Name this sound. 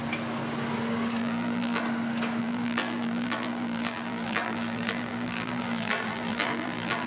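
wood shredding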